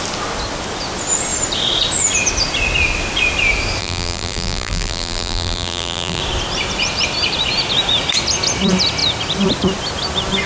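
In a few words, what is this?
birds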